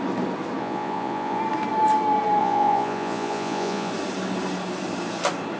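JR Kyushu 305 series electric train standing at a platform, its equipment humming steadily. A whine slides slowly down in pitch over the first three seconds, and there is a sharp click about five and a half seconds in.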